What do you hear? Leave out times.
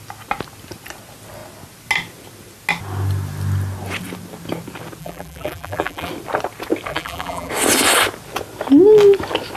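Close-miked chewing and crisp crunching of food, including a slice of pickled yellow radish (danmuji), as a stream of sharp crunch clicks.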